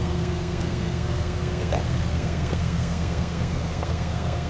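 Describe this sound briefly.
Steady low vehicle rumble with a constant droning hum and a few light clicks.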